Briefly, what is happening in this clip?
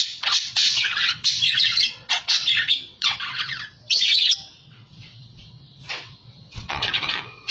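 Budgerigars chattering and warbling in rapid, busy twitters, in long runs broken by short pauses, over a faint low hum.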